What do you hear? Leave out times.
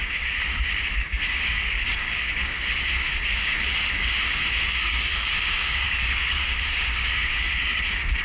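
Skis sliding over packed snow, a steady hiss, with wind rumbling on the microphone. Both get louder as the run goes on.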